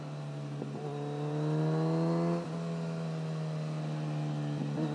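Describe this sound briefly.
Kawasaki Z900RS inline-four engine running through an Akrapovic titanium slip-on muffler with stainless-steel headers, heard from the bike while riding. The pitch climbs steadily in each gear and drops at each gear change, with stretches where the throttle is eased and the note falls.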